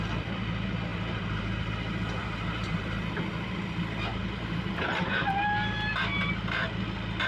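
Diesel engine of a JCB 3DX backhoe loader running steadily under digging and loading work. From about four and a half seconds in, several sharp knocks and short held tones join it.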